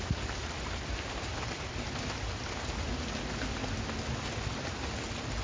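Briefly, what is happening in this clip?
Steady rain falling on palm fronds and garden foliage, an even hiss of drops. There are a few sharp clicks.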